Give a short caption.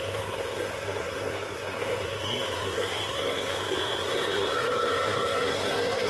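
Stand mixer running, its beater stirring dry ingredients into a gingerbread batter.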